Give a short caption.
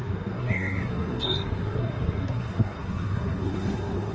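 Westinghouse elevator car reaching the lobby, with a steady low hum from the car and its machinery.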